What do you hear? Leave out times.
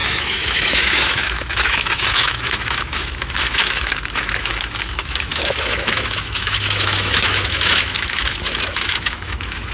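Masking paper and painter's tape being peeled off a freshly painted surfboard and crumpled up.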